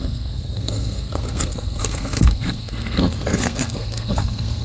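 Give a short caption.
Scratching and rustling on cardboard as a baby squirrel scrabbles about inside a box.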